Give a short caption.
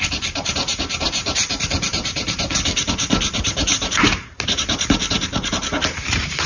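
A scratch-off lottery ticket being scratched.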